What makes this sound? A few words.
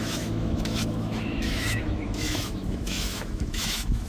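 trowel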